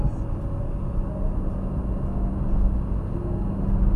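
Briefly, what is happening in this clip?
Car engine and road noise heard from inside the cabin while driving, with the engine's low hum shifting in pitch a few times.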